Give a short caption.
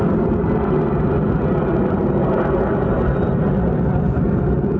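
Continuous roar of a heavy jet's engines as it passes overhead after departure, rough with wind buffeting the microphone.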